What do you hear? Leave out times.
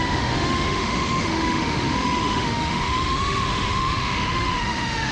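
FPV racing quadcopter's brushless motors and propellers whining, heard from the onboard camera. The pitch holds fairly steady.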